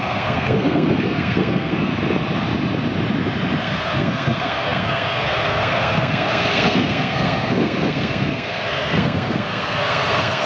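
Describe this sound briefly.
Airbus A380-800's four turbofan jet engines running at low power as the airliner rolls slowly on the ground, a steady dense rumble and whine.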